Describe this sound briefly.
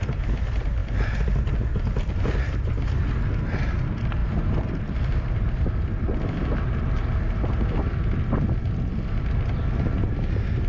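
Wind buffeting the microphone of a handlebar camera on a mountain bike riding a dirt track, with the knobby tyre on dirt and scattered knocks and rattles from the bike over bumps.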